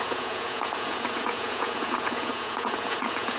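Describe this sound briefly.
Small irregular metallic clicks and taps from a small Torx screwdriver turning the screws of a Seagate 7200.7 hard drive's circuit board, mixed with the knocks of the drive and board being handled, over a steady background hum.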